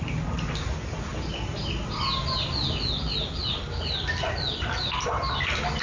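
A rapid run of short, high chirping calls, about four a second, each sliding down in pitch, with water splashing in a plastic basin in the second half.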